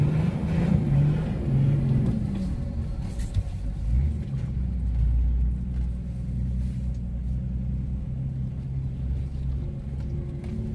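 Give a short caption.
Nissan Patrol Y60's engine revving.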